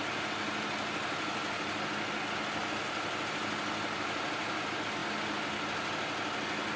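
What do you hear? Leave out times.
An engine idling steadily.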